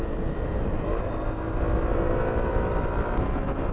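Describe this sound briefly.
Small commuter motorcycle under way, its engine note rising and falling with the throttle, over heavy wind rumble on the microphone.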